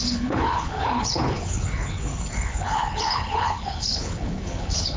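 Small birds chirping in short repeated calls over garden ambience, with a thin high tone held for about two seconds in the middle and a couple of soft knocks near the start.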